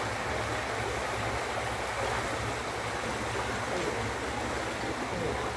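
Floodwater from an overflowing stream rushing steadily across a street in a fast, turbulent flow.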